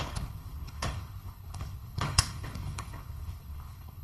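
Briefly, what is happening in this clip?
Irregular sharp metallic clicks and taps as a wire retaining ring and servo cover are worked into a 4L60 transmission's servo bore.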